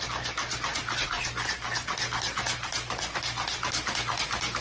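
Plastic shaker bottle of water and pre-workout powder being shaken hard, the liquid sloshing and slapping inside in fast, even strokes, about six a second.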